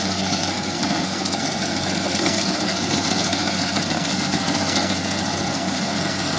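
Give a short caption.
Kubota DC105X rice combine harvester running steadily as it cuts and threshes rice, its diesel engine and threshing machinery making a continuous drone with a low hum.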